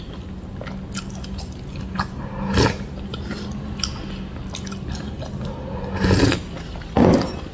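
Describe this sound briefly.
Close-up eating sounds of a person chewing and crunching through mutton soup and crackers, broken by a few sharp clicks, some with a short ringing, and several longer noisy bursts.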